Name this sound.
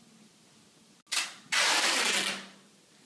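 tape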